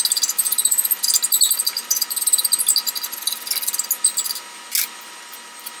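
Hand file rasping in repeated back-and-forth strokes across a welded steel eye on an auger bit held in a vise, smoothing the rough weld. The filing stops about four and a half seconds in, followed by one sharp click about a second later.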